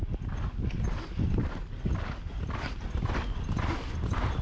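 Hoofbeats of a thoroughbred racehorse galloping on a dirt training track, a quick uneven drumming of knocks, over a low rush of wind on the microphone.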